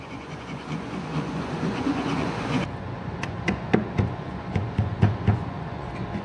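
A long knife blade shaving the end of a wooden tenon, a steady dry scraping for about the first three seconds. Then a run of light wooden clicks and knocks as the tenon is pushed and wiggled into its mortise.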